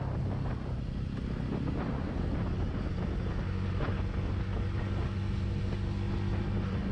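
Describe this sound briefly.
Benelli TNT 25's single-cylinder engine running as the motorcycle rides along.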